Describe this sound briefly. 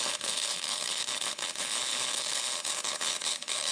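Wire-feed welding arc on steel.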